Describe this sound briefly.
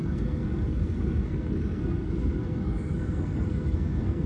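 Cabin noise of a Boeing 737-800 taxiing, heard inside the cabin: the CFM56-7B engines' steady rumble at low taxi power, with a steady hum running through it.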